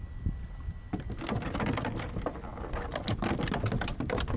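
Rapid, irregular clicking and clattering of hard gear being handled on a kayak, starting about a second in, over a low rumble of wind on the microphone.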